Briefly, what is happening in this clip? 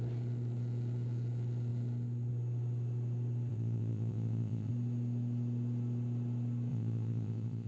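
ATR 42 turboprop engine and propeller, heard from a cabin seat beside it: a loud, steady drone at takeoff power through the takeoff run and climb.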